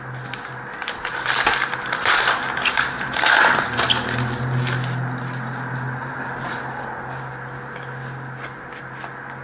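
A trading-card pack wrapper being torn open and crinkled: a flurry of crackling and ripping, loudest around three and a half seconds in. After that come a few light ticks as the cards are slid out and handled.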